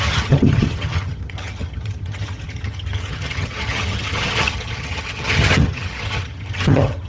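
Plastic celery bag crinkling as it is handled, with a knock a little under half a second in and two louder thumps about a second apart near the end.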